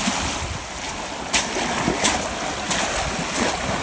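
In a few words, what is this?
waves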